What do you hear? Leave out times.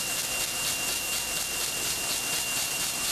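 CT-9914 left-handed wicketer, a plastic bag-making machine, running at speed: its rotating arms cycle with a fast, even rhythm of clicks over a steady high whine.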